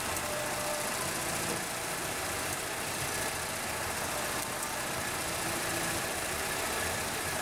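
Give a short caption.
2002 VW Polo's 1.4-litre four-cylinder petrol engine idling steadily just after a restart. This is the engine being diagnosed for a cylinder 2 misfire, with the number 2 injector switching again after the restart.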